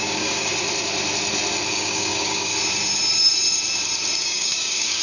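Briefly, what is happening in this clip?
Butcher's meat bandsaw running steadily as a mutton leg is pushed through the blade.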